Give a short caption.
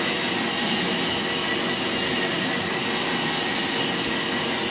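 iRobot Roomba e5 robot vacuum running in spot-clean mode: its suction fan and brushes give a steady whir with several constant whining tones above it.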